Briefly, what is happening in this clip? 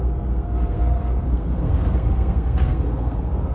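Cabin sound of a battery-electric low-floor bus under way: a steady low road rumble with the electric drive motor's whine rising in pitch as the bus picks up speed.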